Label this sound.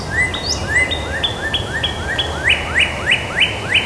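bird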